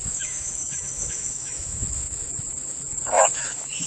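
Insects trilling in one steady high-pitched tone, with a brief faint burst of sound a little over three seconds in.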